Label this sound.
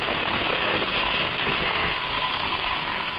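background noise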